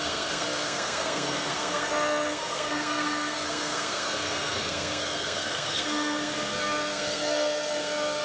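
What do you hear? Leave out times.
STYLECNC S2-II nesting CNC router running, with a steady rush of spindle and dust-extraction noise. A hum and higher tones drop in and out as the machine moves.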